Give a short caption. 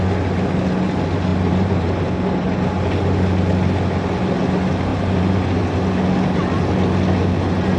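Diesel farm tractor engine running under load while driving through a flooded paddy.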